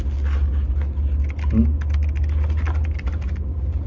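A quick run of crackling, rustling clicks from something being handled close to the microphone, with a short hummed 'hmm' of a voice about two seconds in, over a steady low hum.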